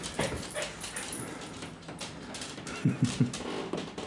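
A French bulldog making three short, low sounds in quick succession about three seconds in, with light clicks and taps scattered around them.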